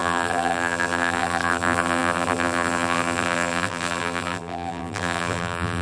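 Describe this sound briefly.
Scale RC crawler's electric motor and gearbox whining, the pitch rising and falling with the throttle.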